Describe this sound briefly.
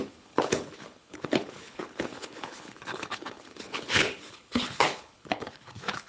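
Cardboard and paperboard packaging being handled: a white boxed-camera carton slid out of a brown cardboard box and its lid opened. The sound is irregular scraping, rubbing and light knocks.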